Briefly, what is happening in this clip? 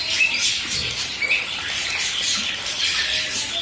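A flock of young Khaki Campbell ducks peeping and chattering at once, many short high calls overlapping without a break while they feed.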